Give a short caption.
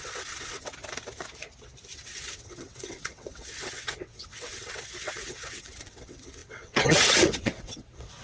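Boar-bristle shaving brush working lather onto a stubbled face: a faint, scratchy swishing full of tiny crackles.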